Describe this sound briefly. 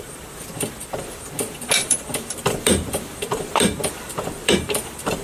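Hydraulic jack foot pump on a strut spring compressor being pumped to compress a coilover spring.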